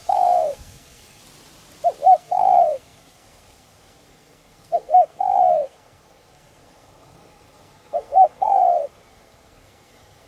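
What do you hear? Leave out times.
Spotted dove cooing.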